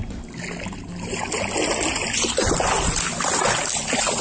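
Water splashing and sloshing, building about one and a half seconds in into a run of irregular splashes.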